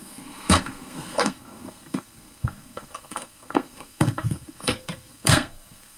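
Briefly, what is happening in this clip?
Irregular plastic clicks and knocks from handling the dust-bag compartment and lid of a Zelmer Cobra 2000 Plus canister vacuum cleaner, with a few sharp louder knocks as the lid is worked and shut. The motor is not running.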